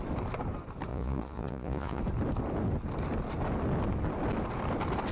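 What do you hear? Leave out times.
Mountain bike descending a rocky singletrack fast: wind rushing over the camera microphone, with tyres crunching and the bike rattling and knocking over stones.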